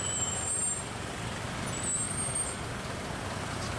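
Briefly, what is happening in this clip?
Slow, congested road traffic passing close by: car and minibus engines creeping along, with motorcycles going past.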